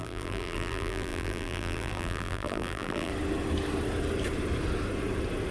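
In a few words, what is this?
car door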